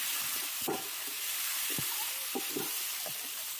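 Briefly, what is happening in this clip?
Chopped tomato sizzling in hot mustard oil in a metal karahi.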